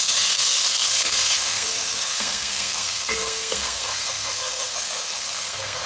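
Ginger-garlic paste frying in hot oil in a metal pot: a steady sizzle that drops noticeably in level about one and a half seconds in, while a wooden spatula stirs and scrapes through it.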